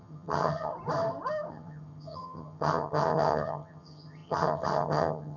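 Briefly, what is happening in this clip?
Dogs barking from a YouTube video played through computer speakers, in short bursts of several barks each.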